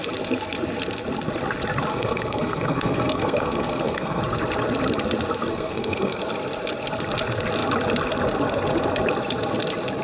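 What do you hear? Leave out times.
Scuba breathing heard underwater.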